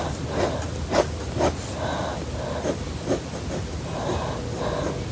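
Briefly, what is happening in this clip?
Pen drawing on paper: faint, short scratching strokes, one after another, with an occasional sharp tick as the tip meets the page.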